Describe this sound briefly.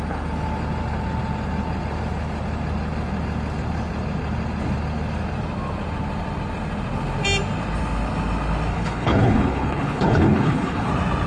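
Diesel engine of a JCB backhoe loader running steadily under work.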